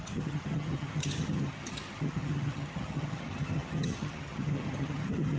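Enamelled copper winding wire being worked by hand into the slots of a pump motor's steel stator: irregular rustling and handling noise with a few sharp clicks of wire against the metal.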